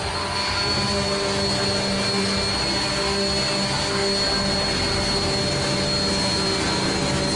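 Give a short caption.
Electric random orbital sander spinning up.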